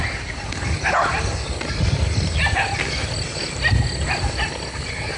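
A dog barking a few times, the clearest barks at the start and about a second in. Under it runs an uneven low rumble of wind and handling on the phone's microphone.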